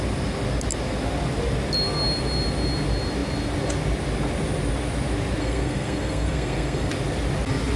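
Automatic taftoon bread machine running, its dough rollers and conveyor giving a steady low mechanical drone. A couple of sharp clicks come about half a second in, and a thin high whine holds for about two seconds soon after.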